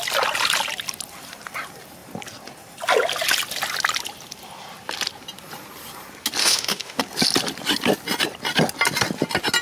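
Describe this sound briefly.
Water splashing and dribbling in a shallow stream in irregular bursts as hands scoop and pour it and boots wade, with scattered sharp clicks of stones knocking.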